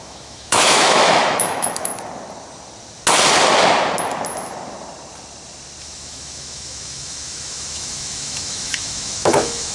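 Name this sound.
pistol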